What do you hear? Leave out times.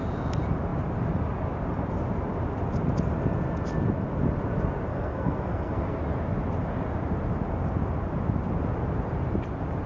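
Steady low rumble of outdoor background noise.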